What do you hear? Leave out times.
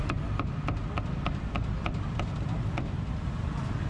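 A cleaver chopping meat on a board.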